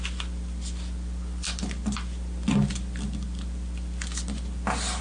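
A sheet of paper being folded and creased by hand, heard as a few short, faint rustles and taps, the clearest about one and a half and just under three seconds in.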